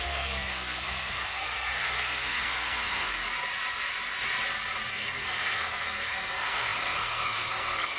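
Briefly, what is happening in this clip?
DeWalt 20V cordless circular saw with a masonry blade cutting through stucco and its wire lath: the motor's whine drops as the blade bites in.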